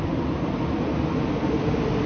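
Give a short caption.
Alstom NS-93 rubber-tyred metro train pulling into a station and braking, its running noise loud and steady while its traction whine falls slowly in pitch as it slows.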